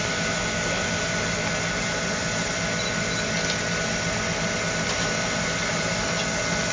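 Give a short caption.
Frisco 1630, a 2-10-0 steam locomotive, standing with a steady hiss of escaping steam and a steady high whine from its running machinery.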